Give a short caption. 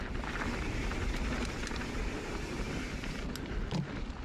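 Mountain bike rolling fast along a dirt singletrack.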